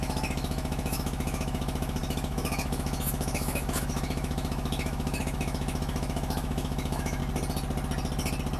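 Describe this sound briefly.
Engine of a brick-moulding machine running steadily at an even speed, a constant low mechanical hum.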